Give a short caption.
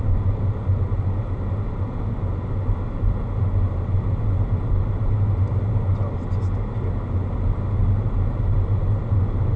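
Steady low rumble of a car's engine and tyres heard from inside the cabin while driving along a street, with the sound sitting mostly in the deep bass.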